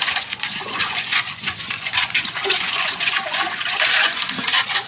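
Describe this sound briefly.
Water pouring and splashing as a raw whole chicken is washed.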